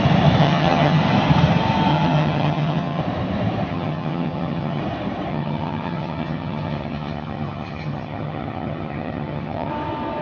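Indian Railways passenger coaches rolling along the track with a clickety-clack, loud at first and then fading as the train moves away. A faint high whine comes and goes a few times.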